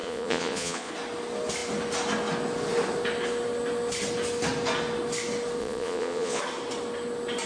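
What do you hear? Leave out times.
Schäfer & Flottmann packaging machine running: repeated sharp clacks and short air hisses from its pneumatic pushers and slides over a steady machine hum.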